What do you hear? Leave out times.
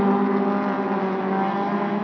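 Several mini stock race cars running laps together, their engine notes rising and falling as they circle and pass.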